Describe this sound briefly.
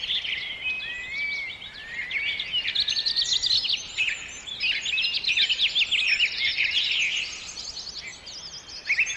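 Wild songbirds singing in a steady chorus of chirps, quick trills and short whistles.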